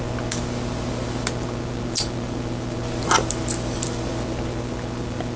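Computer mouse clicks: a few sharp single clicks, one louder about one and a half seconds in, then a quick cluster of light clicks and taps about halfway through, over a steady low hum.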